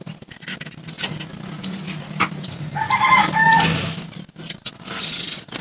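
A chicken calls faintly, one pitched call of about a second midway, over a low steady hum. Light clicks of popsicle sticks being handled.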